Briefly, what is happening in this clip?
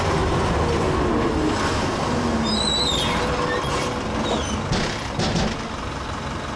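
A box truck driving past on the road.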